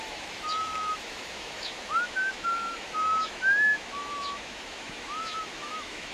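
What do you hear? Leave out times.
Steady hiss of rain falling on lake water.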